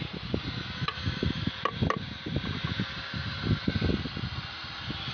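Thin steel rebar being bent by hand around steel pins on a wooden jig to form a stirrup, with a few light metal clinks about one second and one and a half seconds in. Under it runs a steady hiss and an irregular low rumble.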